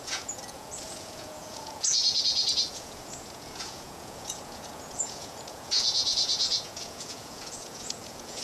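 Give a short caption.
Garden birds chirping.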